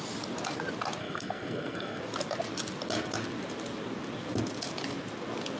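A scatter of short, sharp clicks and taps of chips and cards being handled at a blackjack table, the loudest about three seconds in and another about a second and a half later, over a steady casino background murmur.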